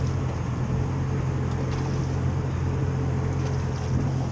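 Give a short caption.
Idling engine of a Yamaha 190 FSH jet boat, giving a steady low hum that holds the same level throughout.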